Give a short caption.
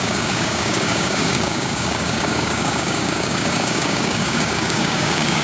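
Harvard trainers' Pratt & Whitney R-1340 radial engines running with propeller noise, steady and loud.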